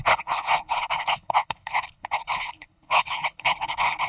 Sound effects > Objects / House appliances
Fountainpen Write 1 Texture
Writing on notebook paper with an ink fountain pen, recorded with an AKG C414 XLII microphone.